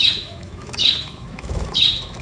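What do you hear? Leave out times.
Budgerigars chirping.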